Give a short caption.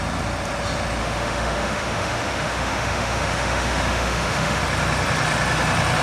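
Heavy diesel lorries running past at low speed.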